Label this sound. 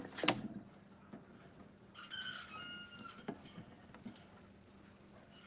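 wood knocks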